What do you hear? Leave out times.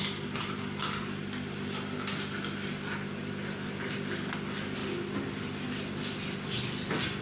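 Knife scraping and tapping against a plastic cutting board while a whole fish is filleted: scattered short scrapes and clicks over a steady low hum.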